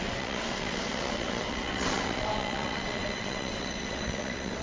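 Steady mechanical rumble with a constant low hum and faint high steady whine, swelling briefly twice.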